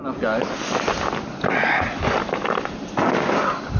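Footsteps, several sharp steps, with brief scattered bits of speech in between.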